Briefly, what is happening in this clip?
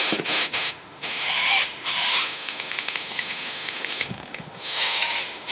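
Aerosol can of silver colour hairspray hissing as it is sprayed onto hair: several short bursts.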